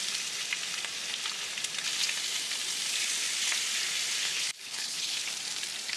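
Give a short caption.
Sausages and an egg frying on a griddle pan over a portable gas stove: a steady sizzle, heard in several edited stretches that change in character.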